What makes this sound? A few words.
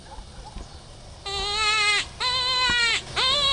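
predator call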